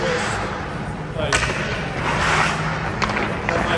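Hockey skate blades scraping and cutting on the rink ice, with a sharp knock about one and a half seconds in and a lighter click near the end.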